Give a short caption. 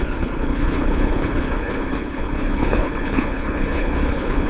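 Dual-sport motorcycle engine running steadily under way on a dirt road.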